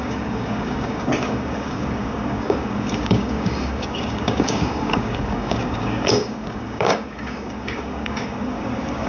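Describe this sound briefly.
Handling noise: scattered short clicks and knocks over a steady low hum.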